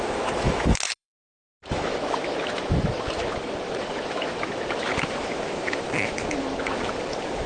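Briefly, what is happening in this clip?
Shallow river water running over stones, a steady rush with scattered small clicks and splashes.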